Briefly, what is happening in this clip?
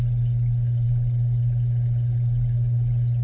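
Muffled sound heard underwater.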